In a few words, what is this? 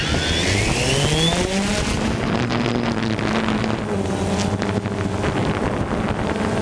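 drone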